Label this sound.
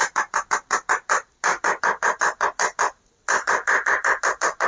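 funnel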